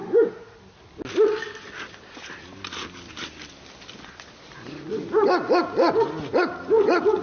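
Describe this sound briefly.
Dog barking.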